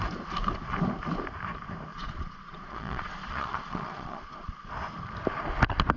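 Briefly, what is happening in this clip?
Wind buffeting the microphone as a steady rushing rumble.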